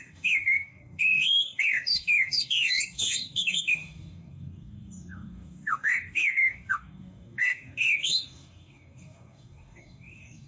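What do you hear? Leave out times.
Oriental magpie-robin (kacer) singing in about five bursts of fast, varied whistled and chattering phrases.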